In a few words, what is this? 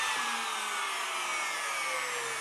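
router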